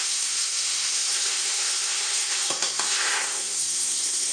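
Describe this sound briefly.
Small plasma cutter with a PT31 torch cutting through metal sheet.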